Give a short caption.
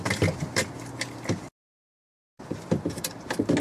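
Plastic wiring-harness connectors being handled and clicked into the back of a Uconnect RA4 radio unit, with rustling of the wiring harness. The sound comes in two short stretches of clicks and rustles with dead silence between them.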